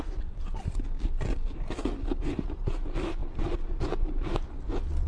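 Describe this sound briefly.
Soft, powdery ice being chewed close to a lapel microphone: a dense, continuous run of crisp crunches and crackles.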